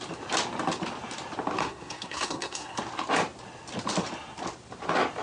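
Makeup containers being handled and sorted through: a scatter of light clicks and knocks with soft rustling between them.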